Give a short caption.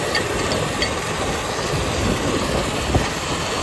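Ten-wheeler manure spreader truck running in the field, its engine droning under a steady hissing, clattering noise from the rear beaters slinging manure.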